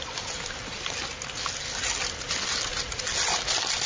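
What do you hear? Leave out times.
Dry leaf litter crackling and rustling as feet move over it.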